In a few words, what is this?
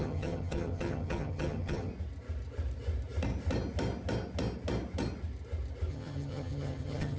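power hammer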